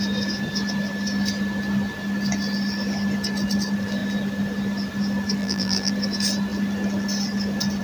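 Pencil scratching faintly on paper in short strokes as lines are drawn, over a steady low hum.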